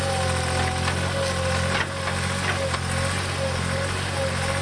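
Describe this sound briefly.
2004 Gehl SL4640 Turbo skid steer's 62 hp Deutz three-cylinder diesel running as the machine drives and works its loader arms, the engine note shifting with load. A thin steady whine comes and goes over it.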